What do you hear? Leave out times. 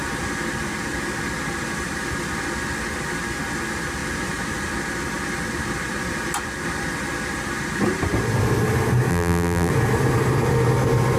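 Gas furnace starting up: its draft inducer motor runs steadily with a faint whine while the hot surface igniter heats.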